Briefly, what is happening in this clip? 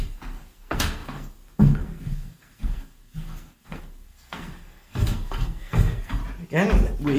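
Footsteps going down a staircase.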